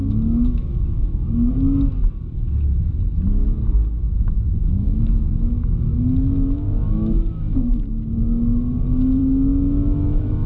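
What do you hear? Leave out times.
Porsche Boxster's flat-six heard from inside the cabin under hard acceleration.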